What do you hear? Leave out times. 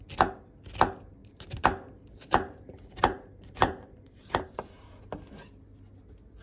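Chef's knife chopping cucumber on a wooden cutting board: a few scattered knocks.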